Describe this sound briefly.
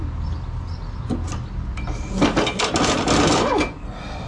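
Metal handling on the ArcDroid CNC robot: scattered light clicks.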